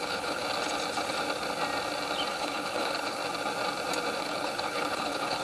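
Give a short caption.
Steady mechanical drone of a running engine, unchanging throughout.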